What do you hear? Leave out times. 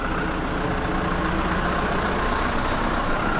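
Minibus engine idling.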